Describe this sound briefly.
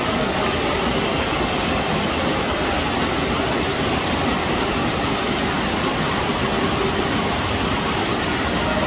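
Loud, steady rush of water from a FlowRider surf simulator, its pumped sheet of water pouring up the slope beneath a bodyboarder.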